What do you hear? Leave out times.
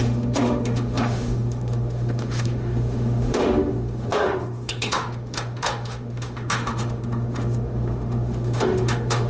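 Light metal clinks and knocks as a stainless-steel side rack frame is held against a pellet grill's steel barrel and its screws are threaded in finger tight.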